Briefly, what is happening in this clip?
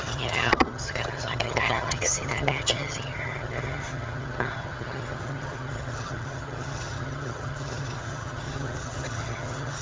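Whispering close to the microphone.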